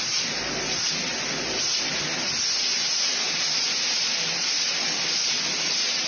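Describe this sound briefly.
BOPP tape slitting and rewinding machine running at speed: a loud, steady hiss of film running over the rollers and winding onto the rolls, with an even pulsing underneath.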